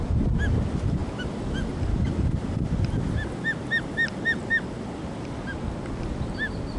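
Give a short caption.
Osprey calling.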